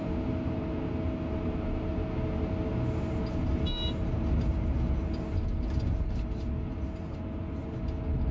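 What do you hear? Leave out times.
Hydraulic excavator's diesel engine and hydraulics running steadily under load while digging soil and loading a dump truck, a low drone with a steady whine over it. Occasional scrapes and knocks come from the bucket working in the dirt.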